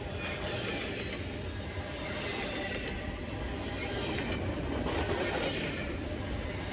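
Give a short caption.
Double-stack intermodal container cars of a long freight train rolling past at speed: a steady heavy rumble of steel wheels on rail, broken by a repeating clatter as the wheel sets pass.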